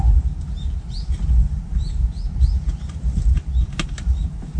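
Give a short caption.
A few sharp clicks and light rattles from hands working at a Daihatsu Hijet's accelerator pedal and throttle wire, over a low rumble.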